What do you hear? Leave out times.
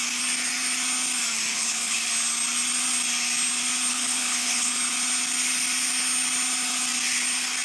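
Handheld angle grinder with a sanding disc running with a steady whine.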